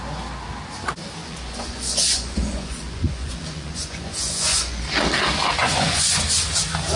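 Soft rustling and a few light knocks as a fabric curtain is pushed aside by hand. The rustling grows busier over the last couple of seconds.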